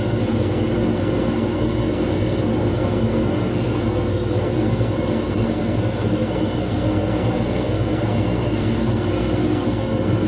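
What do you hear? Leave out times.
Lathe running steadily, spinning a glitter resin pen blank on a mandrel while a turning tool cuts it down.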